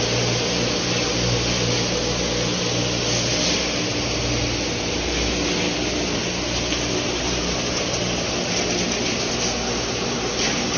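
A steady mechanical hum from a running machine, with a low drone that weakens about three and a half seconds in.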